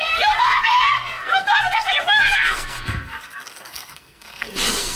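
High-pitched laughing and squealing in several short bursts over about three seconds, then a breathy burst near the end.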